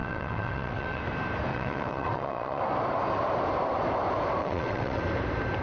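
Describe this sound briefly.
Railroad crossing bell ringing steadily with a pulsing ring, over the running noise of a Union Pacific local freight train rolling through and away.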